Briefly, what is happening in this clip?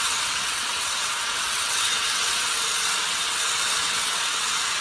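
Corded electric hand drill running at top speed, its bit grinding into a ceramic tile while it is rocked back and forth: a steady hissing grind with a constant whine.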